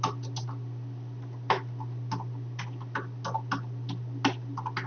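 Typing on a computer keyboard: a dozen or more irregular keystroke clicks, over a steady low hum.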